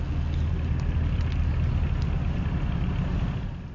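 Steady low rumble of a passing motor vehicle, fading away near the end.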